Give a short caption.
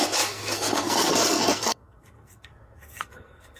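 Husky crunching dry kibble from a stainless steel bowl: dense crackly chewing with kibble clattering against the metal, over a low hum.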